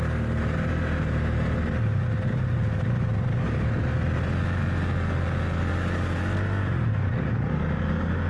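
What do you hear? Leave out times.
Husqvarna Svartpilen 401's single-cylinder engine running continuously under way, its revs rising and falling now and then with the throttle.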